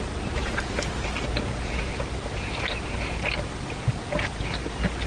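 A person biting into and chewing a mouthful of McDonald's Steakhouse Stack burger with her mouth closed: faint, irregular small clicks of chewing.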